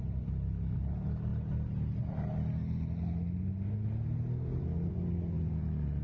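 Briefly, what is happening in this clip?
Several Ferrari supercar engines running at low revs as the cars crawl past one after another.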